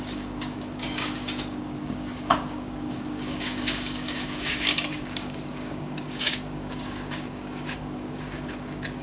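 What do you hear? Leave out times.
A metal spoon scraping and clinking in a mixing bowl as cupcake batter is stirred, together with light clatter of paper cupcake liners being set into a metal muffin tin.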